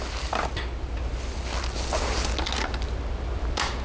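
Handling noise of a Hi-Point 995 carbine being picked up and readied to fire: a few light clicks and clacks, then one sharp metallic clack near four seconds in, over a steady low rumble. No shot is fired.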